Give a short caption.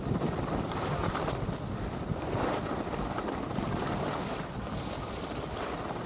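Wind buffeting an action camera's microphone while skiing downhill, with skis hissing and scraping over packed snow.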